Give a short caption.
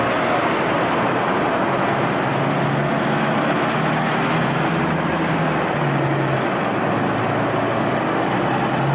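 Diesel engine of an RTS-style transit bus running as it pulls through an intersection, its pitch rising and falling as it accelerates, over street traffic.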